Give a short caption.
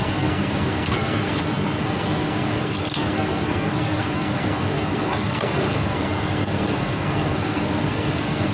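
Steady cabin noise inside an Airbus A319 standing at the gate.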